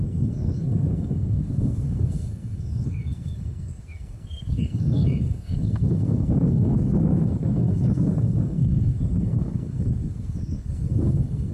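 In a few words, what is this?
outdoor ambience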